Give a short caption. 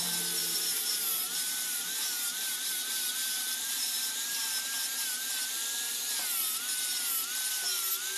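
Electric angle grinder with a sanding disc running against a wooden vase: a steady motor whine that wavers in pitch as the disc is pressed into the wood, over a continuous abrasive hiss.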